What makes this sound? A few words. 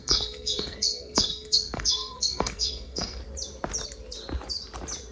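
songbird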